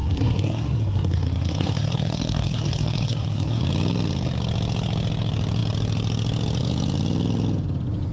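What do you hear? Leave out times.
Dodge M37 military truck's engine running steadily at low speed, revved up and back down briefly several times, with hiss rising and falling over it now and then.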